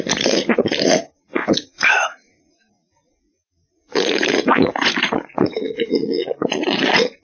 Sound effects > Human sounds and actions
I chug some sparkling water very loudly out of a can. Loud burp at the end. I did not clean it up, I leave that to you to do in your preferred method! Recorded from my H1essential Handy Recorder
can, swallow, cola, coke, water, chugging, drink, sparkiling, chug, sip, soda, potion